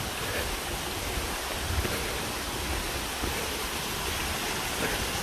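Steady rushing of a rocky mountain stream and its small cascades, with irregular low rumbles and a few faint knocks from the walking, handheld phone.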